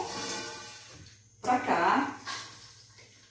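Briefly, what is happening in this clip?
Soft rustling of hands working damp cassava starch in a bowl.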